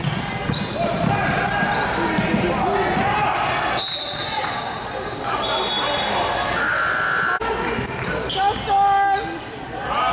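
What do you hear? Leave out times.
A basketball bouncing on a hardwood gym floor during a game, with players' and spectators' voices throughout.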